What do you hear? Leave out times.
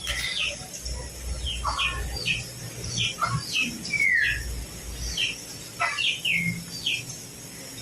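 Birds chirping, faint: many short chirps and quick falling notes overlapping throughout, a few louder downslurred calls standing out.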